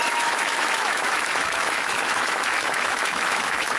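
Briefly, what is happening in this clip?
Stadium crowd applauding and cheering.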